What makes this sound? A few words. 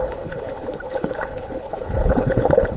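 water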